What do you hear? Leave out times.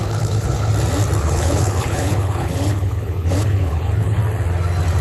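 Several demolition derby cars' engines running and revving at once, loud and continuous, their pitch rising and falling over and over.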